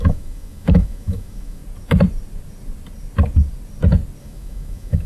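About half a dozen short, sharp clicks at a computer desk, spaced irregularly and some in quick pairs.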